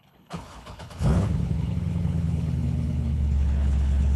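Chevrolet Corvette C6's LS3 V8 being started: the starter cranks about half a second in, the engine catches a second later with a loud flare, then settles into a steady idle whose note changes about three seconds in. The exhaust runs through long-tube headers, an X-pipe and louder aftermarket mufflers.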